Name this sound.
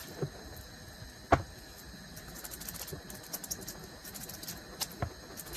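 frying meat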